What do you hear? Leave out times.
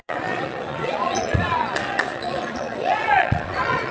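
A basketball being dribbled on a hardwood gym floor, with players' footsteps, over the constant chatter of a seated crowd in a large gym.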